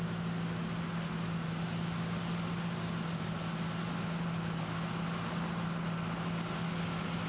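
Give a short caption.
John Deere combine harvester running at a steady working pace while cutting and threshing a cereal crop.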